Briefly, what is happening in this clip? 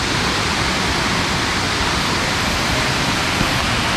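Waterfall cascading down a rocky slope.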